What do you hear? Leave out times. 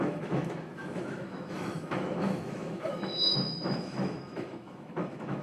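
Running noise inside a JR Kyushu 813 series electric multiple unit, heard from the motor car, as the train rolls into a station: irregular sharp clacks of the wheels over rail joints and pointwork.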